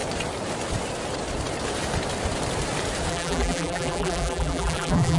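Heavy rain pouring steadily on a tin roof. Near the end a thunderclap breaks in suddenly with a loud, low rumble that rolls on.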